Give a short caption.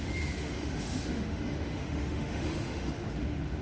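Autorack freight cars rolling past close by.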